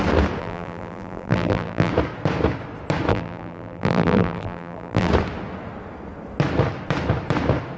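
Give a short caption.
Daytime aerial fireworks shells bursting in a rapid, continuous barrage: many loud, echoing bangs fired in quick clusters.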